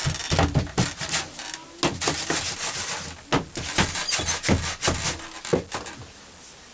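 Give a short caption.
Hands working bread dough on a floured wooden table, with irregular knocks and taps throughout.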